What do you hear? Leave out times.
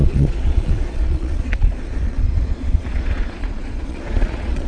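Riding a Yeti SB6c carbon full-suspension mountain bike down a dirt singletrack: wind buffeting the camera microphone over the tyres rolling on dirt, with scattered clicks and rattles from the bike.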